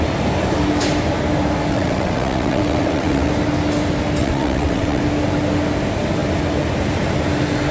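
Electric-hauled passenger train rolling slowly past: a steady rumble with a steady hum, and a few faint clicks about half a second in and again near the middle.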